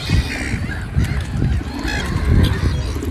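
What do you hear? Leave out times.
A feeding flock of gulls and swans calling in many short, repeated cries over a steady low rumble.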